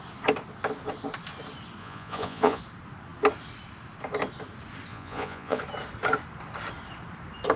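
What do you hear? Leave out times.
Irregular short clicks and knocks as a fastener is worked into its hole on a Cat 259D skid steer's engine cover.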